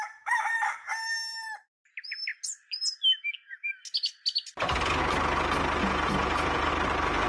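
A rooster crows, then small birds chirp in short, quick calls. About four and a half seconds in, a loud steady noise with a low hum starts and keeps going.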